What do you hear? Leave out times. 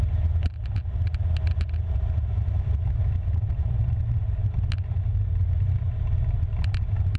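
Polaris 570 ATV's single-cylinder engine running steadily while riding a gravel trail, under a heavy low rumble, with scattered clicks and knocks from the gravel and the ride.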